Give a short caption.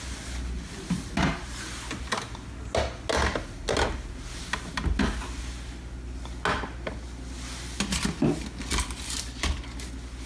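Irregular light clicks and knocks of plastic refrigerator door bins and parts being handled.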